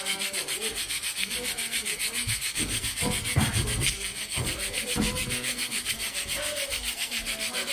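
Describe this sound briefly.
A tin can of coconut milk being scraped, a metal rubbing sound in a fast, even rhythm, with a few louder knocks.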